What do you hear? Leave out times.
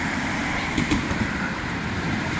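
City street traffic noise.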